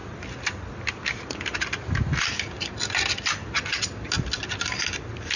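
A strip of quarter-inch crown staples being pushed and seated into the magazine rail of a pneumatic brad nailer/stapler: irregular light metallic clicks and scrapes from the staples and the metal rail.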